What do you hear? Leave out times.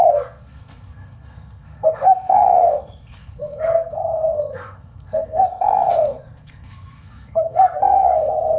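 Spotted dove cooing over and over.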